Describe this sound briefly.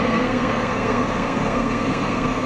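Personal watercraft engine driving a Flyboard.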